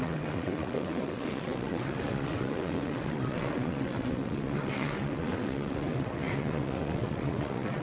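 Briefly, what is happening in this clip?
Double-stack container train's well cars rolling past: a steady rumble of steel wheels on rail, with continuous clickety-clack from the wheels.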